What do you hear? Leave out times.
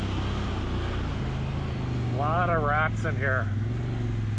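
Honda Talon X side-by-side's parallel-twin engine running steadily as it drives the trail.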